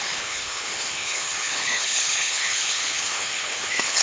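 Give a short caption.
Ty2 2-10-0 steam locomotive working a train towards the listener, heard as a steady hiss of steam and exhaust with scattered clicks.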